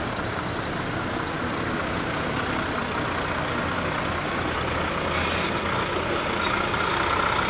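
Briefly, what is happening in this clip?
Volvo FM vacuum tanker truck's diesel engine running as it rolls slowly past.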